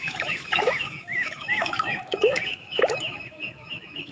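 Birds chirping, with a few lower falling calls mixed in. Near the end they become a steady run of short high chirps, about four a second.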